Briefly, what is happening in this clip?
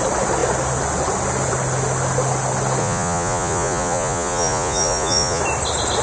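A steady, high-pitched chorus of insects buzzing in the riverside trees.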